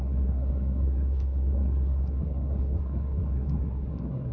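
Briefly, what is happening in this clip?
A car being driven, heard from inside the cabin: a steady low rumble of engine and road noise.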